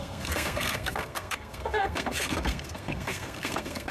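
Irregular wooden knocks and clatter as an old wooden chicken-coop door is pushed shut and wooden planks are handled against it.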